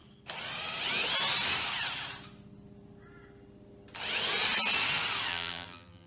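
Cordless drill with a 3 mm bit boring pilot holes into the plastic rim of a wheelie bin. It runs in two bursts of about two seconds and a second and a half, one hole each.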